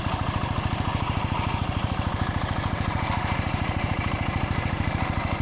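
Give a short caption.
Mini farm tractor's engine running steadily with a fast, even beat while it works a disc mower and rotary tiller through corn stubble.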